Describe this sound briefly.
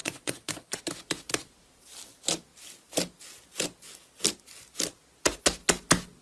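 Hands stretching and kneading fluffy slime, with dense crackling and popping of air bubbles.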